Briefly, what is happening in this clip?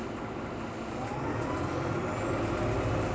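Irisbus Agora L articulated city bus heard from inside the cabin: engine and drivetrain running under steady road noise.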